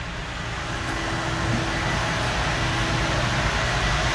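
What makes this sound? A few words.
room tone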